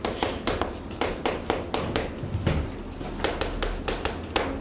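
Chalk tapping on a chalkboard while writing: quick irregular taps, several a second, with a short pause in the middle and stopping shortly before the end.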